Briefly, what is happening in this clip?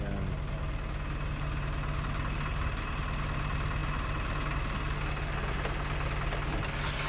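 Tipper truck's diesel engine running steadily at idle.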